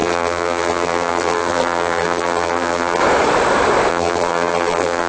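Shallow rocky creek running over stones: a steady rushing of water.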